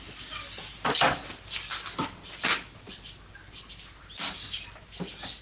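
A few separate sharp clicks and knocks from working the controls of a cold, not-yet-running Husqvarna SM570R: the kick-start lever being eased round to find top dead centre, and the carburettor choke being switched off by hand. The loudest click comes about four and a half seconds in.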